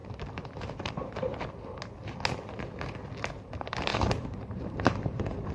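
Plastic bag crinkling and rustling as it is handled, with scattered small clicks. The rustling is louder about three and a half seconds in and again near the end.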